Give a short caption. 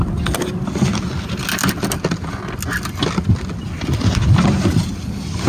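Rear seat of a 2008 Ford Expedition being worked by hand to fold it and pop it back up.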